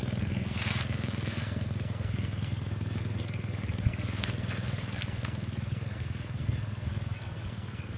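A small engine running steadily, a constant low drone.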